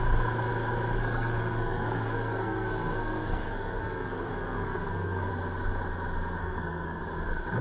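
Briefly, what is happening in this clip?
Motorcycle engine running at a steady cruise, with wind and road noise.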